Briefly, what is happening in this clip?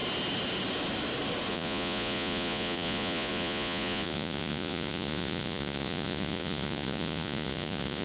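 Boeing 777 jet engines running as the airliner taxis in, a loud steady rushing roar.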